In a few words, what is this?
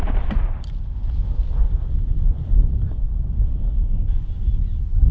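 rifle shot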